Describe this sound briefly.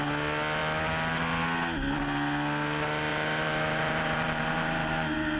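Sport motorcycle engine heard from on board at track speed, its pitch rising and falling as the bike accelerates and slows through the corners.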